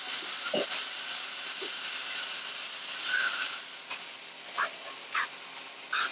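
Pneumatic spot welding machine at work: one sharp knock as the electrode comes down about half a second in, a hiss of air, then three short squeaky bursts near the end, over a steady hiss.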